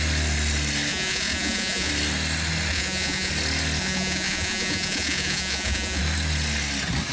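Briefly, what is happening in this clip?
Bostitch 18-volt cordless drill drilling out a screw hole in the metal seat frame with a slightly bigger 3/16-inch bit.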